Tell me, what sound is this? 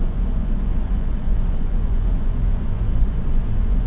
cargo hold ventilation
Keeping the cargo chilly.
ambience, ambient, atmosphere, claustrophobic, cold, cosmic, drone, field-recording, hyperdrive, hyperspace, industrial, interior, interstellar, lounge, relaxing, sci-fi, soundscape, space, spaceship, ventilation, vessel